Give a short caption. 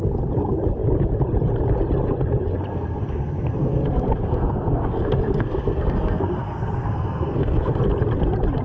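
Underwater sound of a diver's breathing gear: steady rushing and bubbling of exhaled air, heard through the submerged camera.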